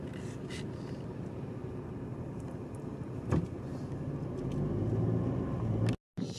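Road noise inside a moving car: a steady low rumble, with a single short knock about three seconds in and the rumble growing louder near the end.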